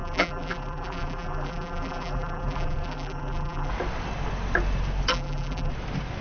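Steady low motor-vehicle rumble with a few sharp knocks scattered through it.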